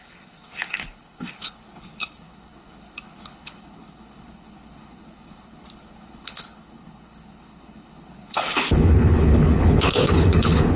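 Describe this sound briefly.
Antique Bemis & Call adjustable wrench being worked by hand.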